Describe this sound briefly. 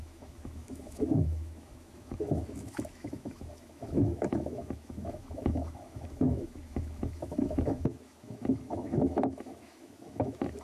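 Small waves slapping against a fishing kayak's hull in an uneven, continual run of splashes and knocks.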